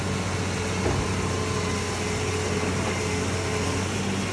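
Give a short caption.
Hitachi tracked excavator's diesel engine running steadily under load, with a steady whine over the engine note.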